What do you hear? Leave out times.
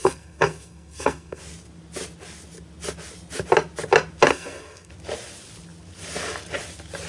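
Crumbly 'tofu dreg' slime pressed, kneaded and scraped by hand, giving many sharp crackles and crunches.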